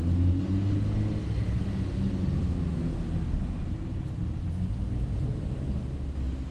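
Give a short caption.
Sports car engines in street traffic.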